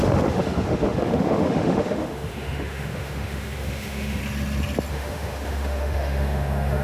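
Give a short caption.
Jet airliner engines running.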